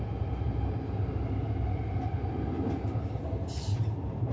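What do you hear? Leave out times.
Double-deck S-Bahn push-pull train (Re 450 locomotive with control car) running through a tunnel, heard from the driver's cab: a steady low rumble of wheels and running gear.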